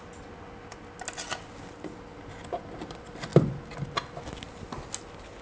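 Outdoor Wi-Fi access point being handled and pressed onto its wall mount: scattered light clicks and scrapes, with one louder knock about three seconds in.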